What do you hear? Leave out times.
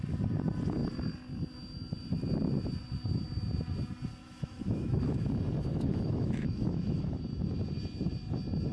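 Diabolo 700 RC helicopter flying, its rotor blades whooshing in swells as it passes.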